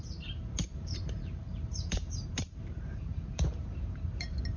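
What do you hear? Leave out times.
Hand tools on metal bike parts.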